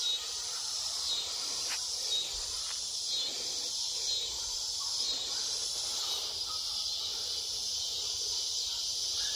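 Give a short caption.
Summer insect chorus: a steady, high, even buzz.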